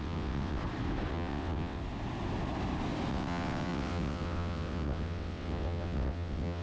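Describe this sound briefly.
Wind buffeting the microphone, with ocean surf washing in behind it.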